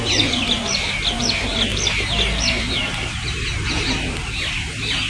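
A chorus of small birds calling and chirping over one another, many short, quick sweeping notes, with a steady low rumble beneath.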